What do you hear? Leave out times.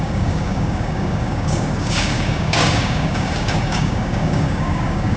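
A steady low mechanical hum.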